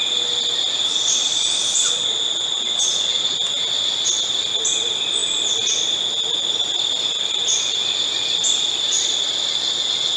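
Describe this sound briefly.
Steady high-pitched drone of insects in the trees, unbroken throughout, with short faint chirps now and then.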